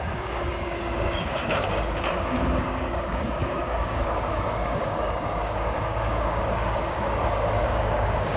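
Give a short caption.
Excavator's diesel engine running steadily under load while digging.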